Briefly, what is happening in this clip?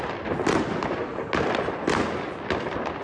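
Fireworks going off overhead.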